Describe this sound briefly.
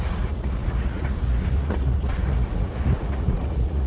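Wind buffeting the microphone of a camera carried by a skier going downhill, a heavy rumble, with the steady hiss and scrape of skis running over groomed snow and a few brief louder scrapes.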